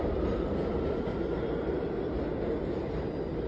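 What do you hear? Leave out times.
R211 subway train pulling out of the station.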